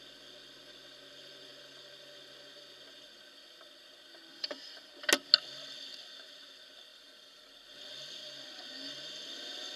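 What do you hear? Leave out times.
Off-road vehicle's engine running at low speed while driving through muddy, water-filled ruts, a steady drone with shifting pitch.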